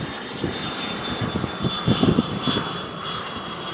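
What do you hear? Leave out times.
Jet Provost's Armstrong Siddeley Viper turbojet whining at low power as the jet rolls out along the runway after landing, a high whine slowly falling in pitch.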